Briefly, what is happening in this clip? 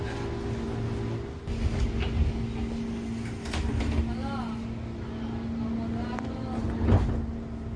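Interior of a KRL Commuter Line electric train car standing at a platform, with a steady electrical hum from the car's onboard equipment.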